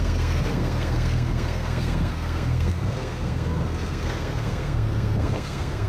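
Wind buffeting the microphone over water sloshing around a small inflatable boat, a steady low rumble with a rushing haze above it.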